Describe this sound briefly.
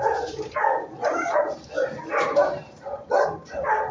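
Many dogs in a shelter kennel block barking at once: a loud, continuous chorus of overlapping barks.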